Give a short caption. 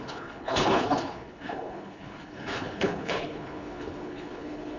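Automatic sliding doors of a 1993 Sabiem traction elevator moving.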